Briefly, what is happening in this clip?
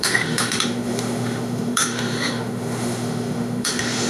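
A teaspoon clinking and scraping against a bowl in scattered light taps, knocking Dijon mustard and minced garlic off into salad dressing, over a steady low hum.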